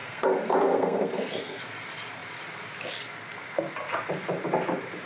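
Hard objects knocking and scraping against wood, with a sudden loud clatter about half a second in, a few lighter knocks later, and another loud clatter near the end.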